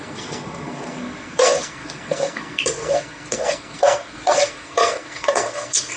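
A spoon knocking and scraping against the inside of an aluminium cooking pot while rice porridge is scooped out and eaten. The sound is a run of sharp clicks at irregular intervals, starting about one and a half seconds in.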